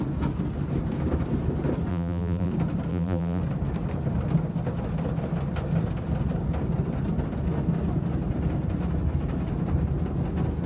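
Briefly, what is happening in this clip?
A tractor-driven mixer feeder wagon running: a steady low engine drone under a continuous rattle and clatter from the mixing drive.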